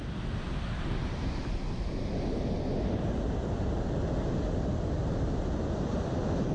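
Wind buffeting the camera's microphone as the paraglider flies, a loud, steady low rumble.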